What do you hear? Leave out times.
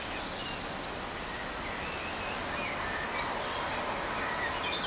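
Outdoor ambience with small songbirds chirping and trilling on and off.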